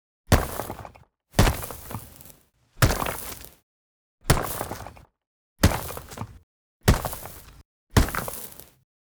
Sound effects > Objects / House appliances
bassy small fate stay night impact jump or land sound 11212025
Custom superhero or anime inspired fate stay night UBW bassy jump or landing sound with rocks and debris splay.
boot, attack, ground, super, superspeed, rock, small, impact, footstep, jump, anime, stones, fate, footsteps, land, boost, bassy, step, staynight, superhero, landing, jumping, power, speedster, speed, stomp, foot, debris, battle